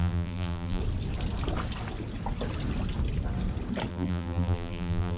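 Water lapping and trickling against a small boat's hull over a steady low rumble, with a sharp tick about four seconds in.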